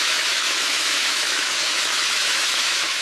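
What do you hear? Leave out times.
Turmeric-and-salt-coated katla fish pieces frying in hot mustard oil in a wok: a loud, steady, dense sizzle.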